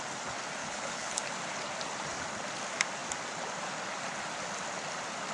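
Steady rush of running water, like a small moorland stream, with a few faint clicks.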